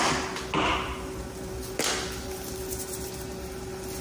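Three sharp clicks and knocks from seasoning shaker bottles being handled over a frying pan: near the start, under a second in, and about two seconds in.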